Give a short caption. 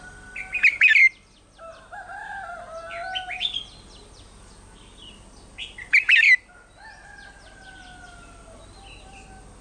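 Red-whiskered bulbul singing.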